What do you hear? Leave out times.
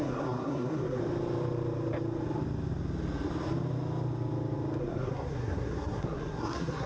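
Side-by-side UTV's 1000 cc parallel-twin engine running hard on a dirt trail, its revs rising and falling again and again with the throttle, heard from on board.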